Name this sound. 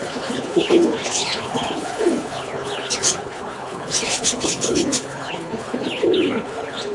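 pigeon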